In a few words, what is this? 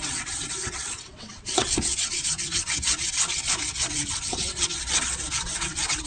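sandpaper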